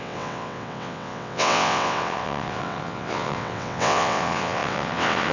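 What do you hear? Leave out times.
Badminton rackets striking the shuttlecock in a doubles rally: about four sharp hits.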